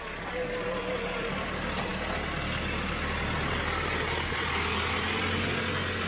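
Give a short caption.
Branson 5220 tractor engine running steadily as the tractor drives onto a flatbed trailer.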